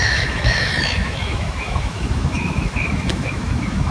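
Birds calling: a few clear high calls in the first second, then fainter short calls about three seconds in, over wind rumbling on the microphone.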